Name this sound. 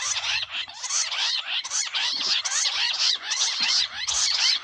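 quail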